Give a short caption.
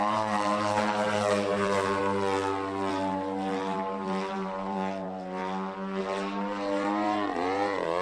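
The engine and propeller of a Pilot RC Laser radio-controlled aerobatic plane in flight. The drone is steady and strong, and its pitch swoops up and down again and again as the plane manoeuvres and passes.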